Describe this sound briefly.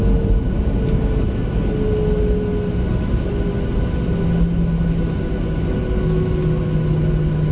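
Cabin noise of a Boeing 737-700 taxiing: the CFM56 jet engines run at low taxi power as a steady hum.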